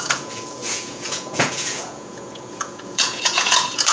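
A spoon clinking and tapping against dishes while buttermilk marinade is spooned onto seasoned flour: a few light taps, then a quick run of sharp clinks about two and a half seconds in.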